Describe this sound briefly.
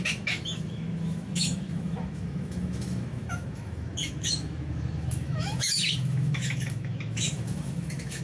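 Lovebirds giving a dozen or so short, sharp, shrill calls at irregular intervals.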